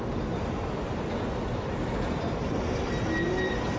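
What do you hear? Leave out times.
1929 Sentinel DG8 steam waggon running on the move, heard from its cab beside the vertical boiler: a steady, even mechanical din with no clear beat.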